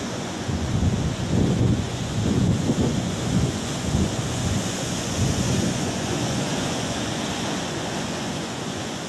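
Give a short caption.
Hurricane-driven storm surf crashing steadily against a seawall and rocky shore.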